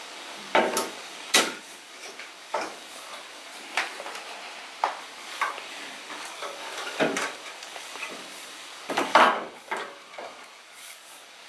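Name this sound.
intercooler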